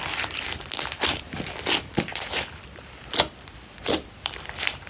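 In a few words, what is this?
slime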